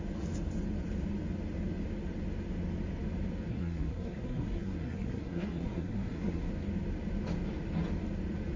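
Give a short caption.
Steady low engine rumble heard from inside a car's cabin, with a few faint knocks spread through it.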